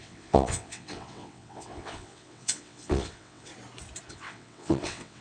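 A blacknose tegu feeding from a metal bowl: about five sharp knocks and clunks as it bites at the meat, the first, under half a second in, the loudest.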